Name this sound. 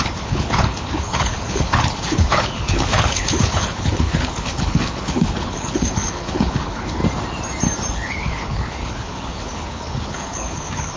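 horse hooves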